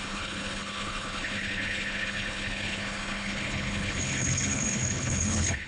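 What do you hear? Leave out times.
A small benchtop milling machine's motor spins up and runs at high speed while a 9 mm twist drill bores into a copper tube.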